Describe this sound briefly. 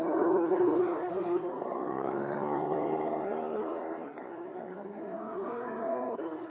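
Racing superbike engines at high revs as bikes pass one after another, their pitch climbing through the gears and dropping away, the sound swelling and fading several times.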